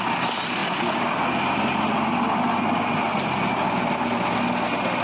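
Steady, loud, unbroken din of idling engines with a faint hum.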